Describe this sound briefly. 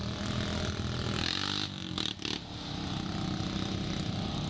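Honda Pioneer 500 side-by-side's single-cylinder engine running as it drives along a dirt trail, heard from the driver's seat, the throttle rising and easing with a few brief dips in level.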